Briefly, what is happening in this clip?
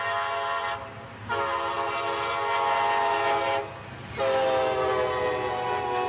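CSX freight train led by an SD60I diesel locomotive sounding its several-note horn in a series of blasts with short breaks.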